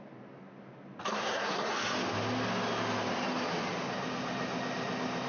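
A 2010 Chevrolet Silverado 1500's 5.3 L V8 starts about a second in, catching at once, a little louder at first and then running steadily. It starts with a multimeter's leads bridging the slot of a fuse that corrosion had burnt open.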